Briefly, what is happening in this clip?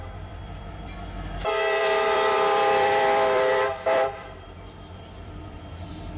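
Air horn of a CSX freight train led by two EMD SD70MAC diesel locomotives sounding the grade-crossing signal, long, long, short, long, as it approaches. Under the horn.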